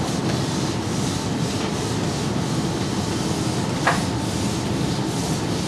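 Whiteboard eraser rubbing across a whiteboard as the board is wiped clean, faint and steady, with one short tick about four seconds in.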